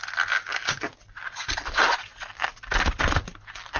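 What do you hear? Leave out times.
Paper and cardboard packaging of a tablet box being handled and torn open, a run of rustling, scraping and tearing with sharp clicks.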